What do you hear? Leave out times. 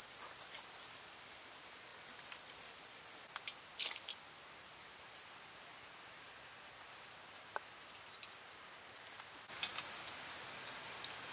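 Insects singing in one steady, high-pitched continuous tone.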